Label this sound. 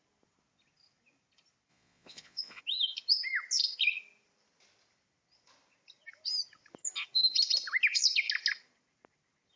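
songbird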